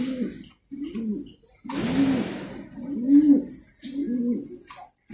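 Domestic pigeon cooing: about five low, arching coos in a row, roughly one a second.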